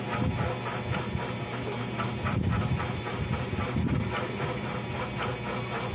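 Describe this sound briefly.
Hands massaging a creamy keratin hair mask through wet hair: quick repeated wet rubbing and squelching.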